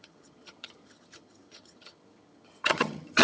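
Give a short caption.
Steel lug nuts clicking and clinking lightly as they are threaded onto the wheel studs by hand.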